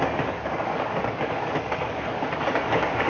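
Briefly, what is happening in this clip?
Steady hissing railway background noise with a low rumble and faint crackle, as of a train standing at the platform.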